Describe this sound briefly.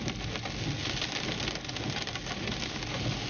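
Heavy rain beating on a car's roof and windshield, heard from inside the cabin as it drives on a wet road.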